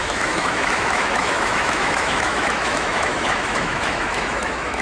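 Audience applauding steadily, beginning to die away at the very end.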